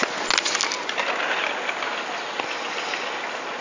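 Two sharp clicks about a third of a second apart, the second with a short high ring, over faint outdoor background noise.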